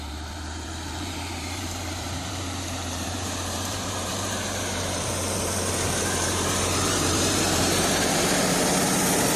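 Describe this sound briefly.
Renault 155.54 tractor's turbocharged diesel engine working hard pulling a plough, swelling as it comes close and easing off again.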